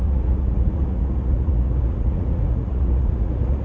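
Steady in-cabin drone of a Mitsubishi Outlander PHEV at highway speed: tyre and wind noise with the petrol engine running, warming up while it drives the generator in series mode.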